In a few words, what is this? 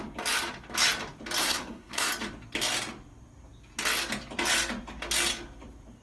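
ratchet wrench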